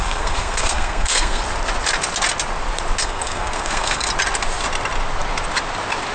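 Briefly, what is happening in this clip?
Irregular knocks and clinks from a small sheet-metal fire stove being picked up and handled, with rustling and footsteps in leaf litter.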